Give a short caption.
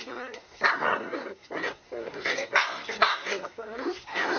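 Pembroke Welsh Corgi puppies play-fighting with one another, giving many short, overlapping high-pitched barks and growls.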